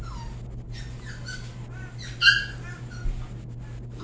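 A few short, high-pitched animal calls, the loudest about two and a half seconds in, over a steady low hum.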